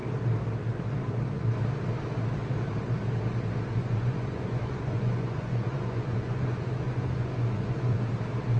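Steady low hum with an even hiss over it.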